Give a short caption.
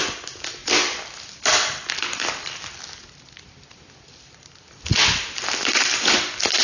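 Hands squeezing, folding and pressing a large batch of fluffy slime: sticky squelches with sharp little clicks and crackles, in bursts broken by short quiet pauses.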